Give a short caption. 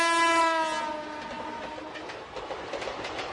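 Electric locomotive horn.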